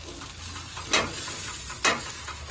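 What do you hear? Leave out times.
Soy chorizo and eggs sizzling in a nonstick frying pan on a propane camp stove.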